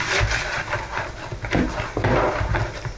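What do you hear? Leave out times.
Sweet raisin dough being kneaded by hand in a plastic basin: soft squishing and rubbing, with a few dull knocks as the dough is pressed and pushed against the bowl.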